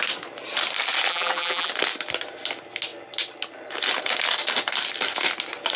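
Foil blind-bag wrapper crinkling in the hands as it is handled and opened, in several bursts, the longest lasting about a second.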